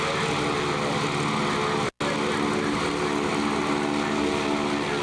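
Aerobatic plane's piston engine and propeller running steadily as it taxis close by. The sound cuts out completely for an instant about two seconds in.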